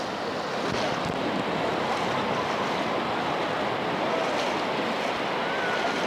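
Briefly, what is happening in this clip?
Surf breaking and washing over shallow water on a sandy beach, a steady rushing wash.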